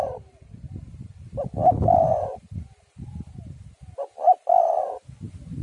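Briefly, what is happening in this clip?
Spotted dove singing.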